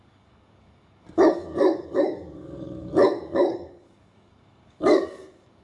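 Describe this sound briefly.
Great Pyrenees barking in groups of one to four deep barks, with drawn-out low growls after the first pair and before the last group: alert barking at someone approaching the house.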